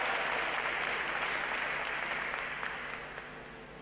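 Audience applause dying away, the scattered claps thinning out toward the end.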